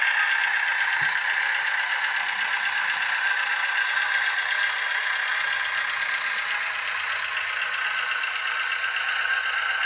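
Engine sound of a model Fowler diesel shunter running steadily as the O gauge locomotive moves its tank wagons, growing slightly fainter toward the end.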